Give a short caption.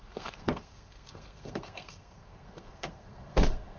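Car door opening and shutting: a few clicks and knocks.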